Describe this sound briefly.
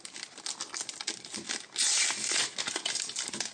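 Foil wrapper of a Pokémon trading card booster pack crinkling as it is handled and torn open.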